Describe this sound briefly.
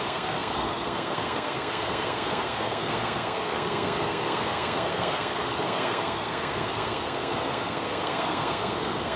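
Steady rain falling, an even hiss with no separate drops or other events standing out.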